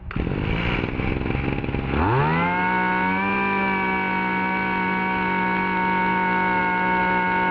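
Stihl FS26 brush cutter's 26cc two-stroke engine starting up, running roughly at idle for about two seconds, then revved up and held at a steady high speed.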